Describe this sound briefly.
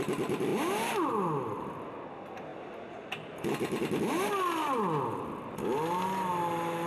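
Heavy pneumatic impact wrench run in four short bursts, hammering fast as it drives bolts into a V8 engine block.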